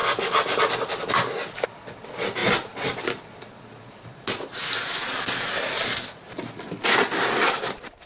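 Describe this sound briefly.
A cardboard shipping box being torn open by hand.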